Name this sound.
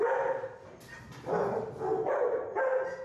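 dog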